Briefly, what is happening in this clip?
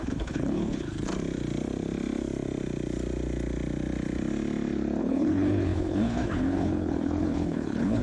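Dirt bike engine running under load as it is ridden over a rutted trail.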